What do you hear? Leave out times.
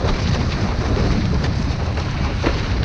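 Strong wind buffeting the microphone over rushing water as a windsurf board sails fast through chop.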